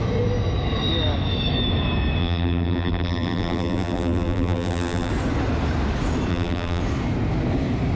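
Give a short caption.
Double-stack intermodal freight cars rolling past at close range: a steady, loud rumble of steel wheels on rail.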